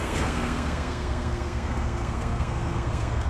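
Heavy-duty rotator tow truck's engine running steadily, a low even drone.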